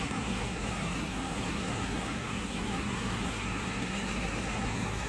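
Trailer-mounted generator set's engine running steadily at constant speed: an even, unbroken low engine drone.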